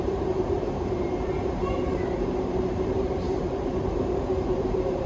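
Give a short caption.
Dubai Metro train running between stations, heard inside the car: a steady rumble of wheels on the track with a constant low hum.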